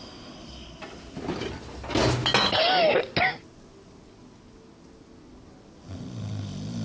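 A sleeper snoring: a hissing breath out near the start and a low rasping snore near the end. About two seconds in comes the loudest sound, a sudden clatter of sharp knocks with a short wavering squeaky tone, lasting about a second and a half.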